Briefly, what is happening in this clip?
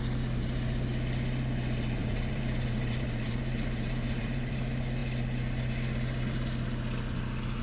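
Caterpillar D11 bulldozer's diesel engine running hard while it works dirt in the pit.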